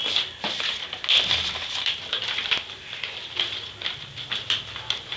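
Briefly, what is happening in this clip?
Sheets of white paper being handled and folded: irregular rustling and crinkling broken by crisp snaps, with a couple of louder ones.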